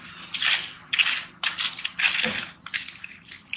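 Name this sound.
monkey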